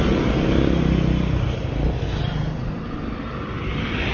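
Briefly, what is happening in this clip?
Street traffic passing close by: motorcycles and other motor vehicles going past one after another, each one swelling and fading over a steady engine and road noise.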